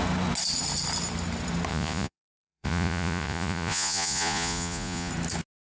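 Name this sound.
disc golf basket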